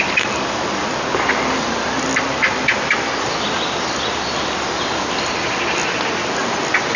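A small bird chirping in quick runs of four or five short, high chirps: one at the start, one about two and a half seconds in and one near the end, over a faint steady hiss.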